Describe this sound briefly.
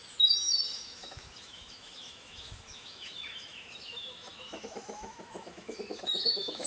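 Birds chirping and singing: a busy run of short high calls and trills.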